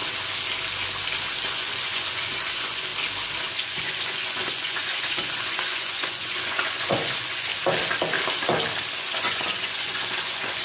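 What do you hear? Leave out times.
Whole fish frying in hot oil in an aluminium wok.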